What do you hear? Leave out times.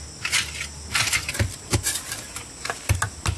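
Bricklaying.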